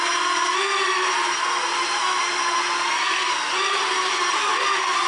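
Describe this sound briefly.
Small quadcopter drone's electric motors and propellers whining, the pitch wavering up and down as the throttle changes in flight.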